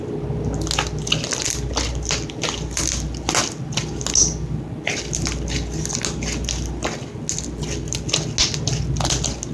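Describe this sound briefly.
Blue butter slime being stretched, squeezed and kneaded by hand, giving off an irregular stream of short sticky clicks and pops.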